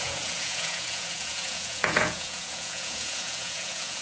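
Masala paste sizzling steadily in hot oil in an iron kadhai as it roasts, with one brief louder sound about two seconds in.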